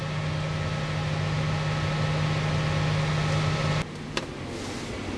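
Tractor engine and grain cart unloading auger running steadily under load, heard from inside the cab while corn augers into a semi trailer. About four seconds in, the steady hum cuts off suddenly as the auger is shut off, leaving a lower engine note, with a sharp click just after.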